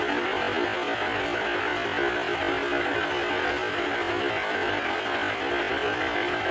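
Steady electrical hum with a hiss underneath, unchanging throughout.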